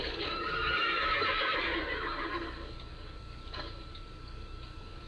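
A horse whinnying on a film soundtrack, heard through a TV speaker, fading out about three seconds in. A single sharp click follows, and then a faint thin steady tone.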